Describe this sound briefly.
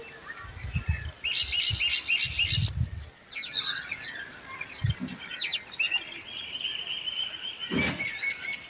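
Small songbirds chirping and twittering, many short calls overlapping.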